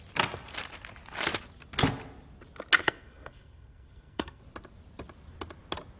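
Rustling and a dull thump, then a click as the handset of a corded desk phone is picked up, followed by about ten keypad buttons pressed one after another as a number is dialed.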